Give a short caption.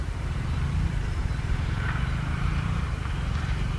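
Indian Railways WAG-5HA twin electric locomotives approaching.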